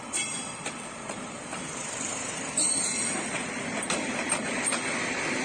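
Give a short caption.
D20E diesel-electric locomotive passing close by, its rumble growing steadily louder as it nears.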